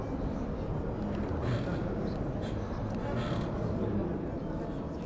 Brussels, European Parliament
A walk in the parliament, at the hemicycle then near the confluence sculpture.